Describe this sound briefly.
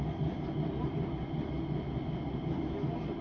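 Kawasaki/Sifang C151A metro train running at speed, heard from inside the car: a steady loud rumble of wheels on rail with a rhythmic clack from its severely flat-spotted wheels.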